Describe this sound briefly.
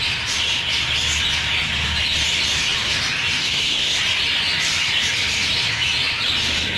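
Budgerigars chirping continuously, a dense, steady chatter of many small calls.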